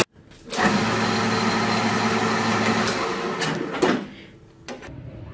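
Metal lathe running steadily, spinning a metal workpiece, heard in short clips joined by abrupt cuts. About four and a half seconds in it gives way to a quieter steady background noise.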